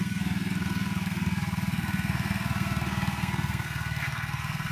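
Scooter engine running steadily, an even, fast putter with no change in speed. It is being test-run with a newly fitted radiator oil cooler.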